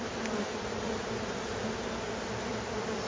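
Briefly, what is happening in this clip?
A large honey bee colony buzzing as a steady low hum, the bees stirred up by having their comb in the wall cavity broken open and cut out.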